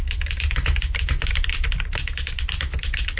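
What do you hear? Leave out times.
Steady fast typing on an F2-84 v2 mechanical keyboard with an aluminium plate, stock BSUN BCP switches, GMK Dracula keycaps and lubed AP TX stabilizers.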